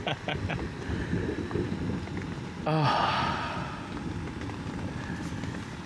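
A quick run of sharp clicks in the first second, then a man's long, falling sigh about three seconds in, over a steady low hiss.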